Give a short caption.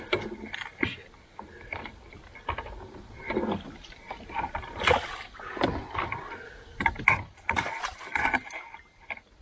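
Water sloshing at the side of a plastic fishing kayak, with irregular knocks and rattles of gear against the hull, as a caught bass is held in the lake water to revive it.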